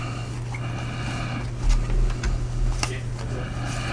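Baseball trading cards and pack wrapper handled and slid through the fingers: faint rustling with a few soft clicks, over a steady low hum.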